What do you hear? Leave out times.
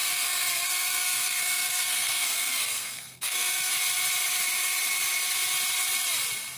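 A small electric motor whirring in several long runs, starting abruptly and stopping or winding down between them, with a steady hiss and a few fixed whining tones.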